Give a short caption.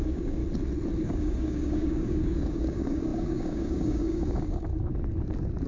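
Sport motorcycle engine running at a steady pitch while riding, over a constant low rumble.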